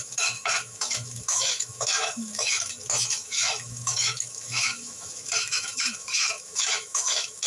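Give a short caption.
A spatula scrapes and taps against a stainless steel pan in quick repeated strokes as scrambled egg is stirred and broken up, with a light sizzle of frying under it.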